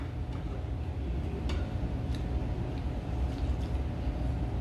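A ceramic bowl clinks against the table at the very start, then a few faint clicks of bowl and spoon being handled, over a steady low rumble of room noise.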